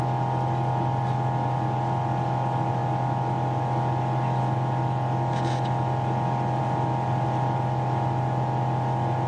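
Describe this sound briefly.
Steady drone of an airliner's jet engines and airflow heard inside the passenger cabin, with a strong low hum and a higher whining tone that hold unchanged.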